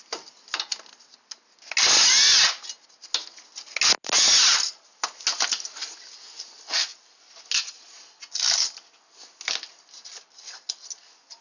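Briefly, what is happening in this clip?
Irregular clinks and clatter of metal hand tools on a car's front suspension and brake assembly, with a few short metallic rings.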